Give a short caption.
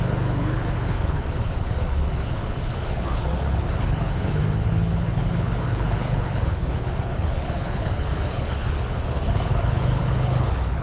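Road traffic noise: a steady low rumble of vehicle engines and tyres.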